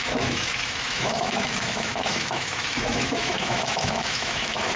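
Diced onions, celery and carrots sizzling in oil in a frying pan, stirred with a wooden spatula that scrapes and knocks against the pan at irregular moments.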